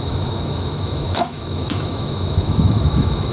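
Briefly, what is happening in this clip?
An arrow shot from a Bear Carnage compound bow at a 30-yard target.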